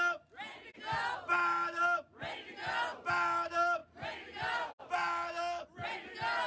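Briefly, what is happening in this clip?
Protest call-and-response chanting.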